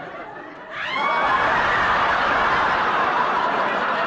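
A man chuckling in short bursts at the start. About a second in, a studio audience breaks into loud, sustained laughter that carries on to the end.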